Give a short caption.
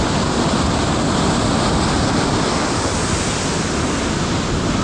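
Ocean surf breaking on the shore.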